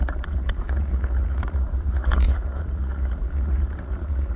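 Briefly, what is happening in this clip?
Steady low rumble of a mountain bike riding over a rough gravel track, from tyre and frame vibration and wind on the microphone.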